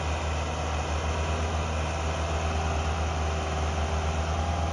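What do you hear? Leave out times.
Massey Ferguson 375 tractor's diesel engine running hard under heavy load, straining against a stuck, fully loaded sugarcane trolley that will not move.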